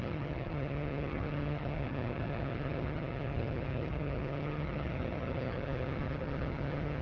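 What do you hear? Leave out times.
Tractor engine running steadily while pulling a hay mower.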